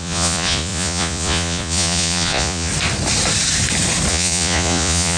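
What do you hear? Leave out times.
Scattered faint clicks and rustles of performers shifting on a stage and handling loose script pages, over a low steady room hum.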